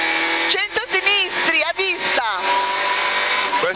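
Rally car's 1.6-litre four-cylinder engine running hard inside the cabin under full load, held at a steady high pitch for about the first second and again over the last second and a half.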